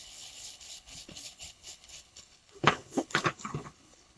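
Mostly near silence, then about three seconds in a few soft quick scuffs of a round ink blending brush being dabbed into ink on a glass craft plate, followed by a light tap.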